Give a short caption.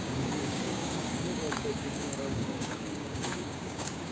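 City street sound heard while walking: scattered sharp clicks and steps on wet pavement, voices of passers-by, and traffic.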